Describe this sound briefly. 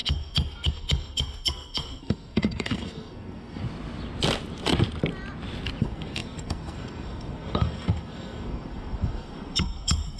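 Hatchet hammer and pry bar chopping and prying at the two-layer wood roof decking to enlarge a vent hole.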